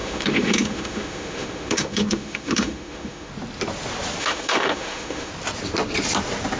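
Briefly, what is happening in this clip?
Clicks and knocks as a small stainless steel nut is set and tightened in a three-jaw lathe chuck.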